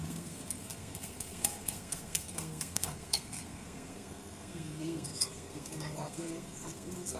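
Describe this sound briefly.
Metal utensils stirring batter in ceramic bowls.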